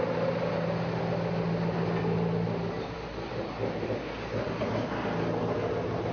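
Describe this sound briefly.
Industrial wood chipper with a 315 kW main motor running loud and steady while chipping logs: a low motor hum over dense crunching noise.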